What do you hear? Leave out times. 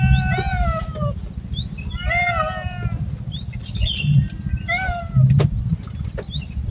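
A cat meowing repeatedly: several drawn-out, sliding meows.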